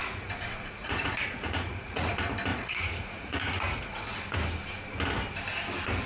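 Metal fork clinking and scraping against the inside of a stainless steel pot as noodles are stirred in hot water, a string of irregular strokes, with one sharp click at the very end.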